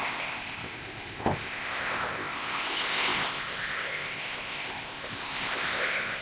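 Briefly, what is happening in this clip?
Small waves washing in on a shallow shore.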